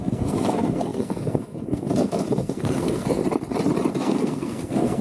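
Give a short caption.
Gnu Headspace snowboard sliding and carving over snow, a continuous rough rush with uneven scraping pulses, mixed with wind buffeting the microphone.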